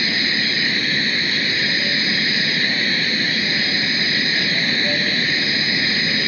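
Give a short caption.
Night-time chorus of crickets and other insects: a dense, steady shrill drone at several pitches.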